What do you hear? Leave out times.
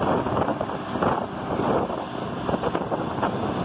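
Road noise from a moving car with wind buffeting the microphone, and engine sound from the vintage diesel buses running just ahead.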